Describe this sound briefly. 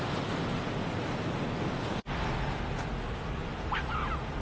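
Wind buffeting the microphone: a steady rushing noise with a low rumble.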